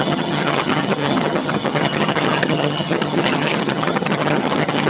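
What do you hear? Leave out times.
Engines of a pack of motor scooters and motorbikes running at speed together, loud and steady, mixed with wind buffeting on the microphone.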